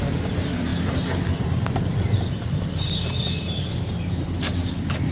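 Steady low outdoor rumble with a few faint high chirps and several short sharp clicks, the loudest about one and a half seconds in and near the end.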